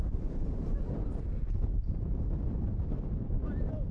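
Strong wind buffeting the camera's microphone: a loud, continuous low rumble.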